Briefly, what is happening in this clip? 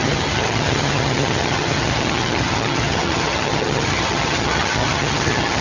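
Heavy tropical rain pouring steadily onto a street and roofs, a constant dense hiss.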